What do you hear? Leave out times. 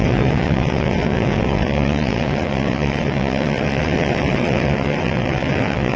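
A motor vehicle passes by.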